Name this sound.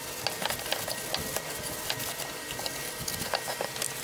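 handling noise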